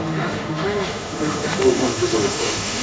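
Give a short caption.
Sausages sizzling on the hot metal top of a wood-fired brick stove.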